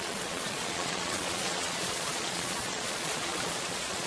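Steady rain falling, an even hiss that holds at one level throughout.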